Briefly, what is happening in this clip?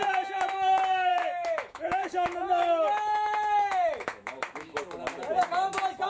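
Men's voices shouting in long, drawn-out calls from the field.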